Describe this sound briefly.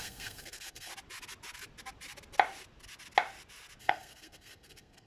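Chef's knife slicing brown mushrooms on a wooden cutting board.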